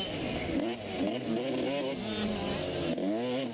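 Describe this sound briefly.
Suzuki RM125 two-stroke single-cylinder motocross engine being ridden hard, its pitch climbing and falling over and over as the throttle is opened and closed through the gears.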